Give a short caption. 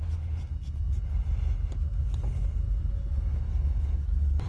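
A steady low rumble, with a few faint small clicks of a screwdriver working in the pin that holds the locks of a sidelock shotgun.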